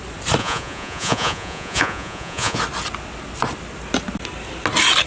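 Chef's knife chopping tomatoes on a wooden cutting board: single sharp knocks at an uneven pace, roughly one every half second to a second, with a brief scraping sound a little after five seconds in.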